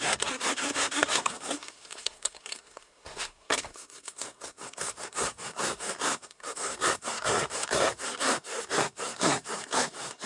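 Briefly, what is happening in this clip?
Small folding pruning saw cutting through dry dead branches of a standing dead tree, quick back-and-forth strokes.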